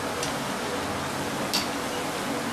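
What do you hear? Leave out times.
Medu vadai deep-frying in hot oil, a steady sizzle, while a wire-mesh spider skimmer clinks against the metal kadai a few times as the vadais are turned over.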